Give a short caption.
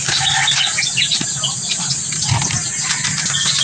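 Rustling and crackling of a woven plastic sack and plastic-wrapped foam float bundles being handled and packed into it: a steady run of irregular sharp crinkles and clicks.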